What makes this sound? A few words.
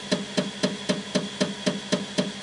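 3D printer extruder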